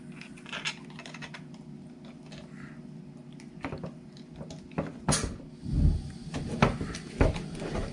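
Light clicks and rustles of plastic parts and wire as a servo lead is worked through a slot in a 1/18-scale RC rock crawler's chassis, then a run of louder knocks and thumps from about five seconds in as the truck is handled and turned over on a wooden table.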